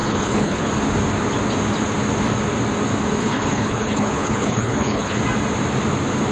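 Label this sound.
rumble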